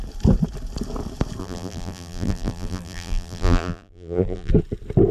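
Underwater sound picked up during a spearfishing freedive: rushing water with many sharp crackling clicks and low thumps. About four seconds in it drops away suddenly to a quieter stretch with a few soft thumps.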